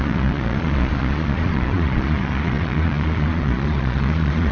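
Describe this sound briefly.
Street traffic.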